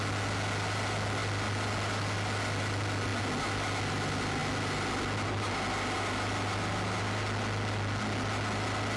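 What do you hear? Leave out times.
Motorcycle engine running steadily at cruising speed, with wind and road noise heavy on a camera mounted low by the front wheel. Loud and even, with no change in engine speed.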